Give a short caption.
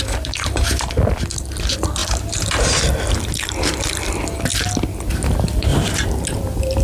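Close-miked chewing and biting of fried snack food dipped in chickpea curry (chole), with dense crunching clicks and a few louder stretches of chewing.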